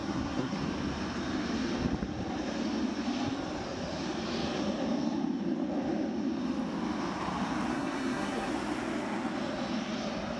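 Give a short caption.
Panavia Tornado's twin RB199 turbofan engines running at taxi power as the jet taxis. A steady loud jet roar with a thin high turbine whine over it.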